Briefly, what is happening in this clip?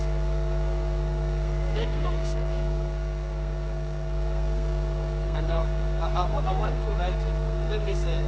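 Steady electrical mains hum from the recording or sound system, a constant low buzz made of many steady tones. Faint voices come and go underneath it.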